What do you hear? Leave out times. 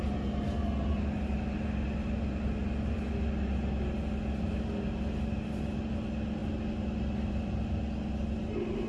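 Interior of a Kawasaki Heavy Industries C151 metro train braking into a station: the traction motor whine falls in pitch over the running rumble.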